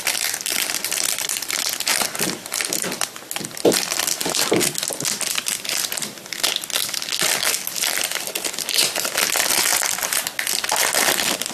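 Clear cellophane wrapper crinkling and crackling as it is peeled off a stack of trading cards, in irregular bursts with a louder crackle near the end.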